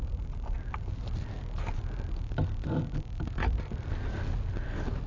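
Scattered short clicks and knocks, about half a dozen in a few seconds, from a Phillips screwdriver, screws and plastic steering-column parts being handled and set in place.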